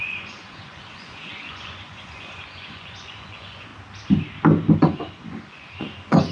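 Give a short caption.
Birds chirping in the background while a cooking pot, spoon and mug are handled.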